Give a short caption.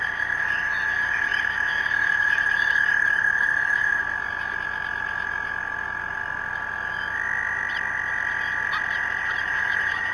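A faint frog chorus: long, steady trills that overlap one another.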